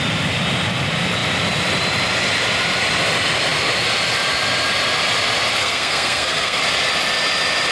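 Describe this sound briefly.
Boeing VC-137C (707) with four Pratt & Whitney TF33 (JT3D) turbofans at takeoff power, rolling, lifting off and climbing away.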